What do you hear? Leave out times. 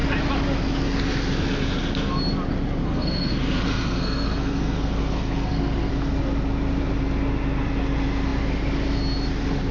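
Road-vehicle noise.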